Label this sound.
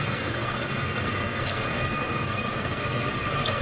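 dishes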